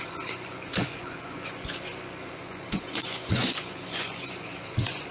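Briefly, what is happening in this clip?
Trading cards and their packaging being handled: faint scattered clicks and taps.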